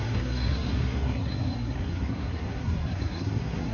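Dense road traffic at close range: engines of a passing small goods truck and of motorbikes, heard as a steady low rumble with road noise and no sharp events.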